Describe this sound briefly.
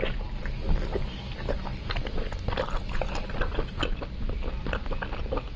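Close-miked wet eating sounds: braised pork and glass noodles sucked in and chewed.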